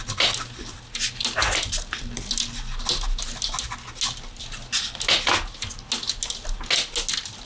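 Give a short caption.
Rubber ice cleats with metal studs being stretched on over boots: rubbing and scraping with many sharp clicks of the studs, and boots shuffling on a doormat.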